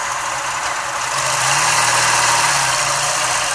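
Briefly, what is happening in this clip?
Ural sidecar motorcycle's flat-twin engine idling and running at walking pace in slow traffic beside idling trucks, a steady engine sound throughout.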